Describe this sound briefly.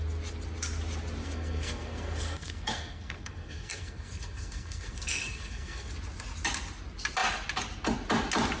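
Metal timing chain clinking and clicking against its sprockets and plastic guides as it is fitted by hand.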